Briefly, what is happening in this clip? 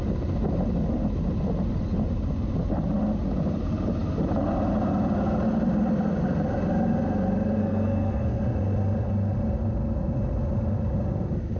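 Motorcycle engine running steadily under way, heard on board from a camera mounted on the bike, with tyre rumble and wind noise.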